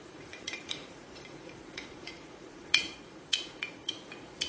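Spoon stirring cornflour slurry in a cut-glass bowl: a string of short, ringing clinks against the glass at irregular intervals, the loudest about two and a half seconds in, over a faint steady hum.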